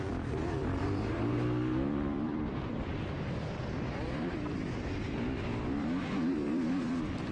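Motocross dirt bike engines revving hard, their pitch climbing and dropping again and again as the riders work the throttle and shift through the gears.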